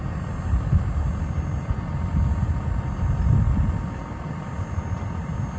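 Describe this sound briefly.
A 2005 Chevrolet C4500 dump truck's engine idling steadily while the raised dump body is let down.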